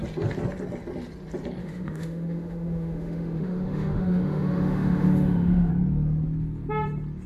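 A motor vehicle's engine running with a steady low hum, growing louder to about five seconds in and then easing off. A short, high-pitched beep near the end.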